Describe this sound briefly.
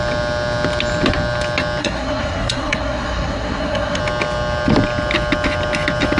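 Steady electrical hum made of several held tones, with scattered small clicks and scrapes as wire nuts are twisted onto wires in an electrical disconnect box.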